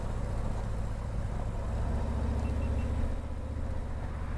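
Harley-Davidson Tri Glide's Milwaukee-Eight 114 V-twin engine running with a low, pulsing rumble that grows stronger about two seconds in.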